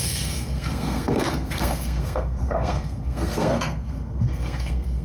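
Handling noise from a cardboard subscription box being packed up and cleared off a wooden desk: a few knocks and rustles, the loudest about a second in, over a steady low hum.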